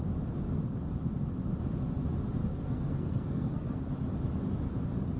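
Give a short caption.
Cabin noise of an Embraer ERJ 145 regional jet climbing out after takeoff: a steady, loud rush from its two rear-mounted turbofan engines and the airflow past the fuselage, heaviest in the low range with a faint steady hum.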